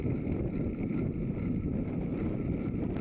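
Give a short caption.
Wind buffeting the microphone of a bike-mounted camera on a moving road bike, with steady tyre and road rumble.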